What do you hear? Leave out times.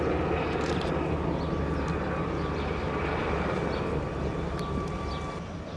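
Sikorsky VH-60N WhiteHawk helicopter's rotor and twin turboshaft engines running steadily, with a thin high turbine whine over a low hum.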